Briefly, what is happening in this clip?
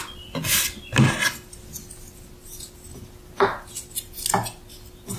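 Cardboard jigsaw puzzle pieces handled on a tabletop: irregular light taps and clicks as pieces are set down and pressed into place.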